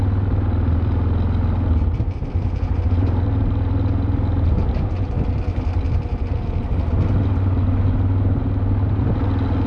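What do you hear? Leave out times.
Motorcycle engine running while riding at low speed, its note rising and falling several times with the throttle.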